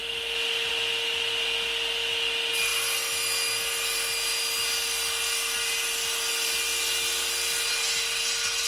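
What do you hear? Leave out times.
SIP 01332 10-inch cast iron table saw, with its 2200 W motor, running and crosscutting a board of iroko hardwood: a loud, steady whine from the blade and motor over the rasp of the cut.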